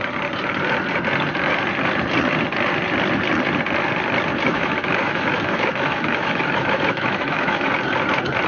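A homemade curved dog treadmill rattling steadily as a Labrador trots on it: a dense run of small clicks as the wooden slats travel over the end wheels, mixed with the dog's footfalls on the boards.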